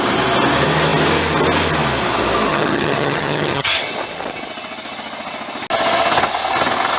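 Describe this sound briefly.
Small single-cylinder gasoline engine running and revving up and down several times as the throttle is worked, driving a jet pump through a chain and sprockets.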